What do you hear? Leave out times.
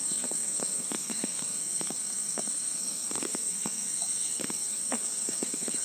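Steady high-pitched insect chorus, with scattered soft knocks and rustles.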